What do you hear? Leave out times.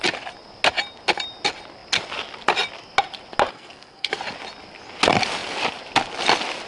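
A hand hoe chopping into soil on a slope covered in dry leaf litter.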